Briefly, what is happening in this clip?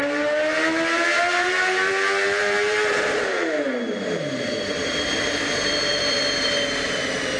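2005 Kawasaki ZX-10R's 998 cc inline-four with a Voodoo aftermarket exhaust running on a chassis dyno. It idles with a couple of short throttle blips.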